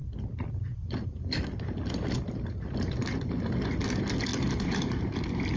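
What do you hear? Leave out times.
Wooden toy railway trucks rolled by hand along wooden track, their wheels making a rattling rumble with small clicks and knocks.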